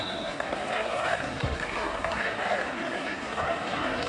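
Several people's voices calling out and talking across an open football ground, over a steady background hiss of outdoor noise.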